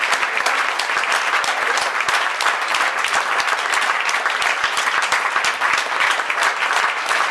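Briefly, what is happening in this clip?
Audience applauding: dense, steady clapping from a roomful of people.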